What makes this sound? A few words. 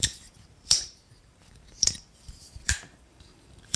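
pocketknife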